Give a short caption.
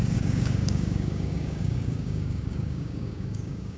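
Low engine rumble of a passing road vehicle, fading steadily as it moves away, with a few faint clicks.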